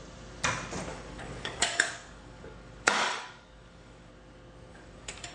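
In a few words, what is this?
hand tools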